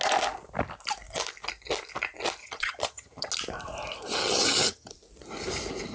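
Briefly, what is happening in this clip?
Close-miked chewing of a chicken mayo rice bowl: quick wet mouth clicks and crunches, over and over.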